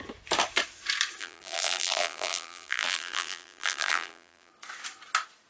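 Plastic airsoft rifle magazines handled in gloved hands: a quiet string of light clicks and taps, the sharpest about one and a half, two and a half and three and a half seconds in.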